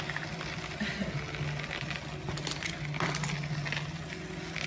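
Small plastic toy pieces clicking and clattering against a plastic playset as they are handled, with one sharp click about three seconds in, over a steady low hum.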